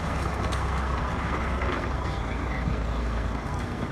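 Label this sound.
lorry engine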